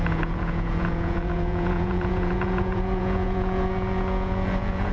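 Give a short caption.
Stock 1ZZ 1.8-litre four-cylinder engine of a 2000 Toyota MR2 Spyder under hard acceleration, heard from inside the cabin.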